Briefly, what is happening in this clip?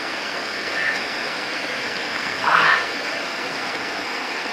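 Shallow creek water running steadily over rocks and logs.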